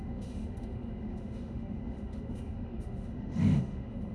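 Steady low rumble of a running car heard inside its cabin, with faint chewing clicks as a man eats a sandwich. About three and a half seconds in there is one short, louder hum-like sound from his voice.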